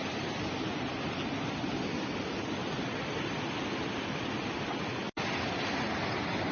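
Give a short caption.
A swollen, muddy mountain stream in flood, rushing over boulders as a steady noise of water.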